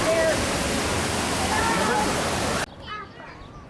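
A steady, loud rushing noise like running water, with faint voices in it. It cuts off abruptly near the end, leaving a much quieter background with a faint voice.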